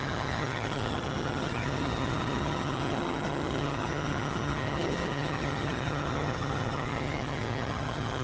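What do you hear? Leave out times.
Motorcycle engine running steadily at cruising speed, heard from on the bike with wind noise.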